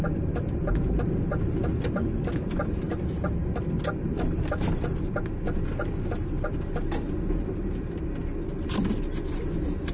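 Inside a DAF truck's cab: the diesel engine runs with a steady low rumble while the turn-signal relay ticks about three times a second as the truck turns in. One sharper knock about eight and a half seconds in.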